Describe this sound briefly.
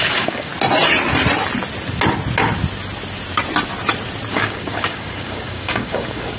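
A spoon stirring a pot of tomato paste, with irregular scraping and sharp metal clinks against the pot.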